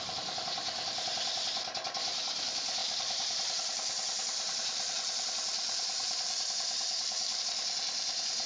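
Compressed-air paint spray gun hissing steadily as it sprays paint, with a steady hum underneath. The hiss breaks off briefly about two seconds in and again near the end as the trigger is let go.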